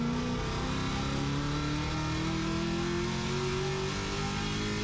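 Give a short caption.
Holden VY Commodore race car engine, heard from inside the cabin, pulling hard under acceleration with its pitch climbing steadily.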